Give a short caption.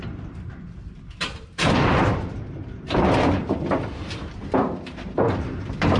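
Scrap steel roofing sheets being handled and thrown.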